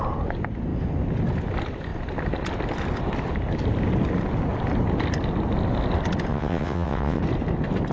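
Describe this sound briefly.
Santa Cruz V10 downhill mountain bike descending a dirt trail covered in dry leaves: a continuous heavy rumble of tyres on the ground, broken by frequent sharp clicks and knocks as the bike hits bumps.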